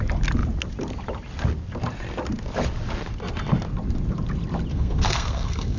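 Wind rumbling on the microphone and small waves lapping at the boat's hull, with scattered small splashes and a brief splash near the end as a largemouth bass is released into the water.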